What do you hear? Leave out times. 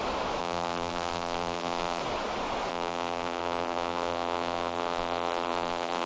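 Pacific surf washing in steadily, an unbroken roar of breaking waves, with wind buffeting the microphone in a low, uneven rumble.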